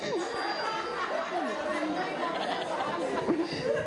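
Many voices talking over one another: audience chatter filling a gap in the act.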